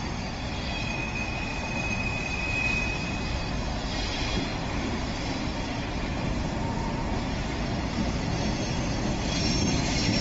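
Freight train with SM48 and SM42 diesel locomotives approaching from afar: a low, steady engine rumble that grows slowly louder, with a thin high wheel squeal from about a half to three seconds in.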